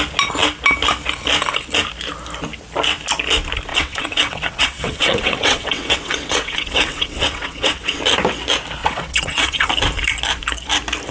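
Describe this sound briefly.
Close-miked eating: steady chewing and mouth clicks.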